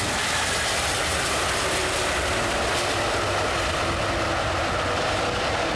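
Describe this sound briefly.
Airbus A330-300 jet airliner's engines running loud as it rolls out along the runway after landing.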